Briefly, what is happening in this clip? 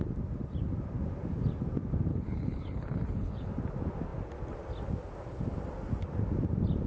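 Wind buffeting the microphone.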